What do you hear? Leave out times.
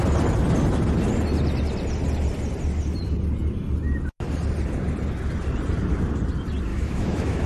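Nature ambience.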